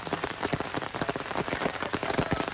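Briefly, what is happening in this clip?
Rain falling steadily, a dense patter of individual drops striking a surface.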